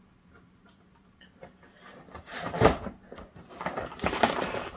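Hands working to open a taped cardboard parcel: a few light clicks, then a sharp rasp of packing tape and cardboard being scraped and torn about two and a half seconds in, and a longer stretch of tearing and scraping in the last second and a half.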